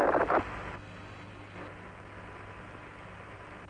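Apollo 11 lunar-landing air-to-ground radio: an astronaut's voice over the narrow, crackly radio link, breaking off about half a second in, then a steady low hiss and hum of the open radio channel.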